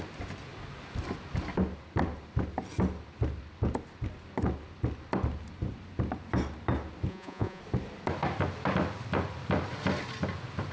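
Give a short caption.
Knife chopping bell pepper on a wooden cutting board, mixed with a pestle pounding in a stone mortar.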